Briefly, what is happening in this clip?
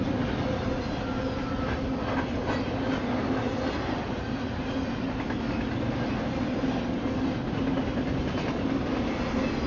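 Double-stack intermodal freight train's loaded container well cars rolling past.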